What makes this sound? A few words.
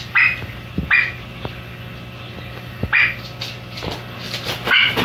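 turkey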